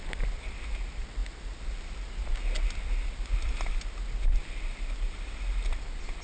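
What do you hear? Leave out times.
Footsteps and rustling through leaf litter and undergrowth, with irregular knocks and clicks from carried gear and a steady low rumble of wind and handling on the body-worn camera's microphone.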